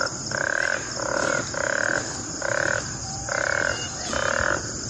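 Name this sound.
frog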